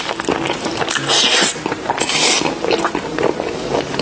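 Close-miked mukbang eating: a pastry with a shredded crispy topping is bitten into and chewed. Wet mouth clicks and smacks come throughout, and there are three short crisp rustling crunches: at the very start, about one and a half seconds in, and a little after two seconds.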